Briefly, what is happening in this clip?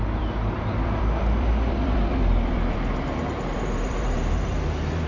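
Double-decker bus driving past close and away along a street, its engine running with a low steady hum under road and traffic noise.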